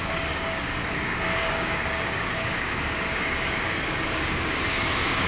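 Steady city traffic noise from cars on a road, an even rumble with a faint steady hum and no distinct single event.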